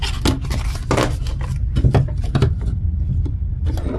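Paper dollar bills rustling and crackling in short scattered bursts as they are handled and stood in a cash tray, the loudest rustle about half a second in, over a faint low hum.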